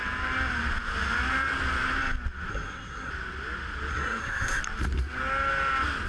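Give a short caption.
Snowmobile engine running hard through deep powder, heard close from the rider, its pitch rising and falling with the throttle.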